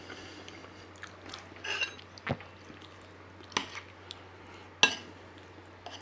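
Eating sounds: a few sharp clinks and scrapes of a knife and fork on a plate, the loudest about five seconds in, with faint chewing. A low steady hum runs underneath.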